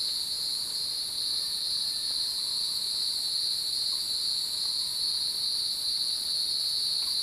華龍巷, 魚池鄉五城村, Taiwan - Cicada and Bird sounds
Cicada sounds, Bird sounds
Zoom H2n Spatial audio
Nantou County, Yuchi Township, 華龍巷43號, 14 July 2016, ~06:00